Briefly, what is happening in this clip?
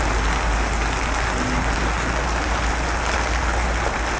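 Steady crackling hiss, like rain or static, with a low hum that comes and goes.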